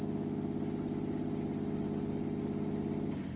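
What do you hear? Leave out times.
Toyota 2JZ inline-six, swapped into a Mk3 Supra, running on its first start after the swap and idling steadily.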